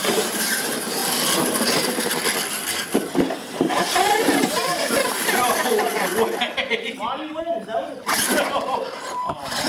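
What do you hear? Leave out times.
Radio-controlled monster trucks racing on a hard hall floor: their electric drive motors running and the trucks driving over the floor and a ramp, with people's voices mixed in.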